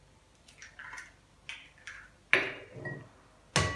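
Hen's eggs being cracked on the rim of a ceramic mixing bowl: two sharp knocks, the second about a second after the first and ringing briefly off the bowl, with softer crackles of shell being broken open between them.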